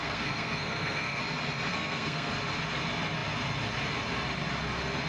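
Refrigeration vacuum pump running steadily while it evacuates a refrigerator's sealed system, mixed with the hiss of a brazing torch flame on the refrigerant tubing.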